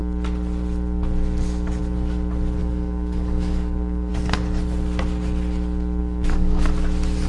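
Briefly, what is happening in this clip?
Steady electrical mains hum throughout, with occasional brief rustles and soft knocks from papers being handled and signed at the table.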